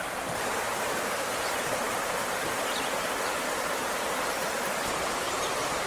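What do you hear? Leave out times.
Mulberry River water running over a shallow rocky riffle: a steady, even rush of flowing water.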